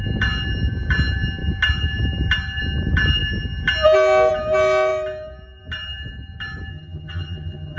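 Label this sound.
train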